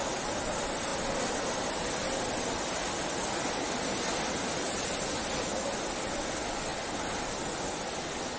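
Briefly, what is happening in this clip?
Blizzard wind blowing steadily with a rushing hiss.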